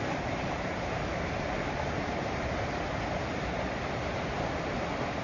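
Mountain river rushing over granite boulders: a steady, unbroken roar of whitewater.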